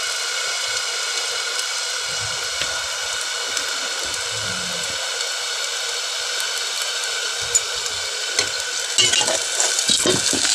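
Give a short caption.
Chakuli pitha, a thin rice-batter pancake, sizzling on a hot pan.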